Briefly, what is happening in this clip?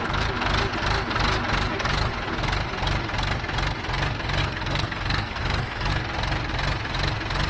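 Farm tractor's diesel engine running steadily during field levelling work, heard from the driver's seat beside the exhaust stack, with an even, rapid pulse.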